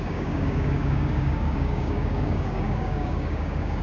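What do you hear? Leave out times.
Steady low mechanical drone, with faint held tones above it.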